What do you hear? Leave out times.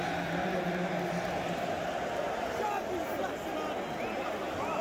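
Large football stadium crowd: a loud, continuous hubbub of thousands of voices, with individual shouts rising out of it, while a goal is checked and ruled out for offside.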